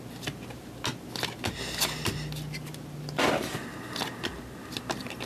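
A hand-held stack of glossy football trading cards being flipped through, each card slid off the front and tucked behind the rest: a string of faint, irregular clicks and rustles, with one louder, longer rustle a little past halfway.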